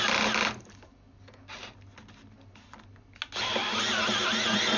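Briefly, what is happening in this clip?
Cordless DeWalt drill with a step drill bit cutting a hole through a sheet-metal plate, running in three spells.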